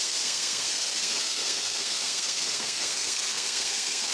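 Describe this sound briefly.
A waterfall and its rocky stream: water pouring and splashing in a steady, even hiss that holds the same level throughout.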